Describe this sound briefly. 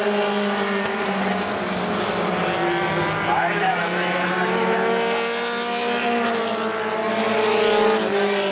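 Several short-track stock cars racing around a paved oval, their engines running hard. The engine pitch rises and falls again and again as the cars accelerate and lift through the turns.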